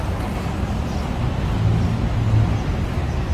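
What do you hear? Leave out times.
Steady road-traffic rumble from passing motor vehicles.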